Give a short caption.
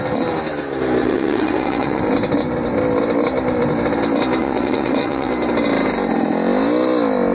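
1997 Yamaha YZ125 two-stroke engine under way on the road.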